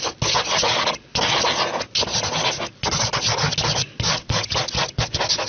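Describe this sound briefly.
Marker drawing on paper.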